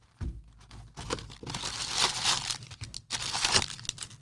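Foil wrappers of baseball card packs crinkling in irregular bursts as the packs are handled.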